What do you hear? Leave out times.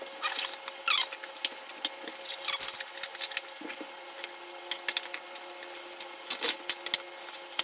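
Rigid plastic parts of a hand-cranked tomato strainer squeaking as they are twisted together, in a few short squeaks wavering in pitch.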